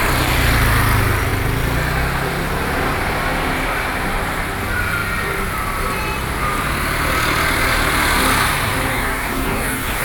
Dongshan Township, Yilan County - soundwalk
Walking in the streets of the village, After the traditional market, Binaural recordings, Zoom H4n+ Soundman OKM II
Yilan County, Taiwan, 8 November 2013